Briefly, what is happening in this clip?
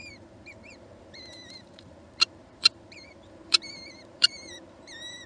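Kestrel chicks giving short, thin, wavering begging chirps while being fed in the nestbox, with loud sharp clicks in clusters among them, over a steady low hum.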